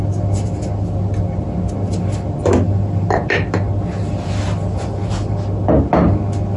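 A few short knocks and clatters of a kitchen canister being handled, tipped over the bowl and set down on the counter. The loudest pair comes near the end, over a steady low hum.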